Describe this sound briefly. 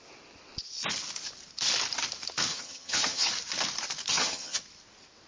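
Footsteps and brushing through dry twigs, branches and forest litter.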